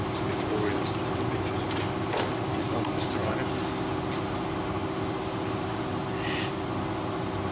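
A steady low mechanical hum, with faint indistinct voices, a couple of sharp knocks about two and a half seconds in, and a brief high call near the end.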